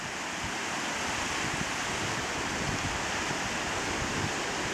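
Small sea waves breaking and washing up a sandy beach: a steady rush of surf that swells gradually, with some low wind buffeting on the microphone near the end.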